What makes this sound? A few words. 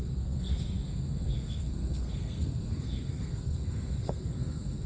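insects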